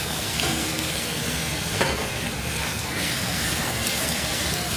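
Lamb rump sizzling steadily in a hot frying pan over a gas burner while it is flambéed, with a faint click about two seconds in.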